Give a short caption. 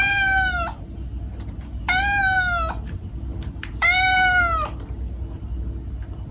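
A domestic cat meowing over and over.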